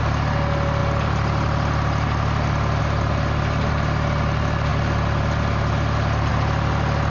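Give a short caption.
Deutz 5206 tractor's air-cooled four-cylinder diesel running steadily under load while pulling a seedbed harrow, heard from inside the cab.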